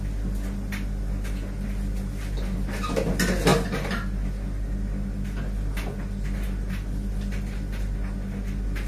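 Spatula scraping and knocking in a large pan as rice and vegetables are stirred, with a louder clatter about three and a half seconds in, over a steady low hum.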